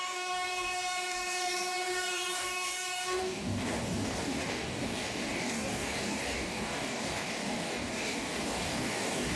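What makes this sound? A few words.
train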